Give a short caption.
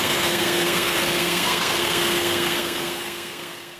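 Waste tipping out of an overhead crane grab into an incinerator feed hopper: a loud, busy rush and clatter of falling refuse.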